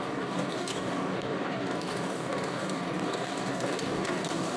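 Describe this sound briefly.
Olive oil sizzling and crackling steadily in a nonstick frying pan as frozen pierogi are laid in one by one, with a few light clicks from silicone-tipped tongs.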